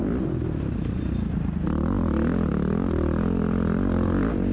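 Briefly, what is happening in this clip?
Dirt bike engine heard on board, revving up and down as the bike accelerates and backs off along a bush trail, its pitch rising and falling again and again.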